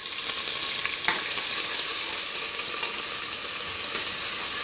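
Pounded ginger and garlic sizzling steadily in hot mustard oil as it is stirred in a pot with a metal ladle, the first frying of the tadka. A single sharp knock comes about a second in.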